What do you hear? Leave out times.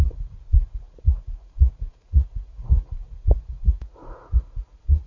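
A fast human heartbeat picked up through a phone pressed against the chest.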